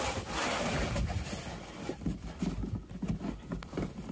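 Plastic snow shovel scraping and knocking against snowy wooden deck boards while a dog bites and tugs at its blade, with irregular rough scrapes and a few short knocks.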